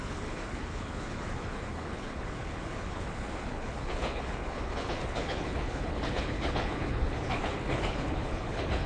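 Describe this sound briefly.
JR Chuo-Sobu Line local train passing on an elevated railway viaduct.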